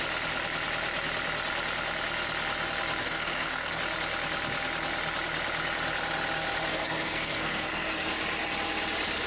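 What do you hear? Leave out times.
Band sawmill machinery running steadily, a continuous engine-like drone with no sawing strokes or breaks in it.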